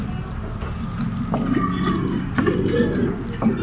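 Water poured from a plastic bottle onto the soil of a potted spider plant, trickling and dripping, with a few faint clicks.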